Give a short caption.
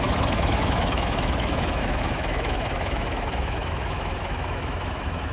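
Diesel farm tractors running as they tow heavy trailers past.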